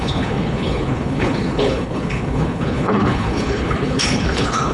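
Scattered light clicks and knocks of a drinking glass and dishes on a glass-topped dining table, with one louder knock about three seconds in, over a faint steady background hiss.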